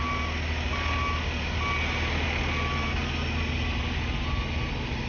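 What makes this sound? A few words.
backup alarm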